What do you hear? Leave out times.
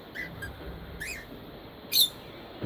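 Budgerigars giving short, scattered, rising chirps.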